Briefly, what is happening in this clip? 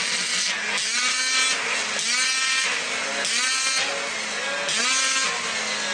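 Several 600cc two-stroke race snowmobiles running hard together around a snocross track, their engines at high revs.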